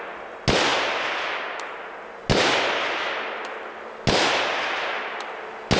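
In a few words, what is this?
suppressed rifle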